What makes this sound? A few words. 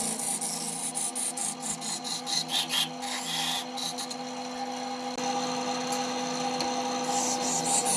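wood lathe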